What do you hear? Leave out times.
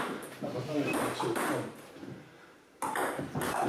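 Table tennis rallies: the celluloid-type ball clicking off the bats and the table in quick, irregular runs, with short breaks between points. Voices are heard now and then.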